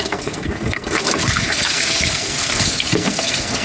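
Orange Dex-Cool coolant draining out of the open thermostat housing and radiator hose of an LS V8, splashing and trickling steadily down into a drain bucket, with a few small clicks.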